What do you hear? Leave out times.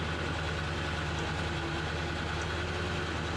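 The 7.3-litre V8 diesel engine of a 2000 Ford F350 Super Duty idling steadily.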